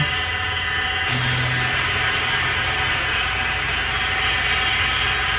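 Compressed air blowing from a flexible nozzle onto the milling cutter, rising suddenly to a loud, steady hiss about a second in as the air is turned up. Under it, the steady whine of the PM-25MV mill's spindle running.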